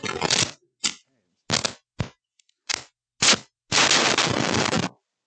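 Scratchy crackling bursts of noise from a cheap lapel microphone as it is handled and rubbed, in a run of short bursts with a longer one near the end: a faulty, scratchy audio feed.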